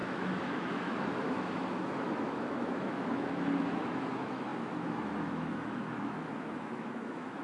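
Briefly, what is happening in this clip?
Steady distant road traffic.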